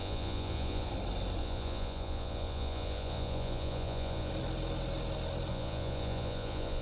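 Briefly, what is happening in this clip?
A Ural Gear Up sidecar motorcycle's air-cooled flat-twin engine running steadily while cruising.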